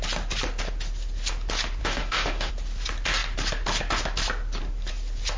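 Tarot cards being shuffled by hand: a quick, irregular run of soft card clicks and flicks.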